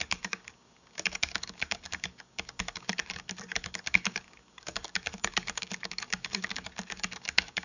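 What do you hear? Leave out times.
Typing on a Keychron K3 low-profile wireless mechanical keyboard with low-profile optical white switches, set on a desk mat: fast runs of keystrokes broken by short pauses.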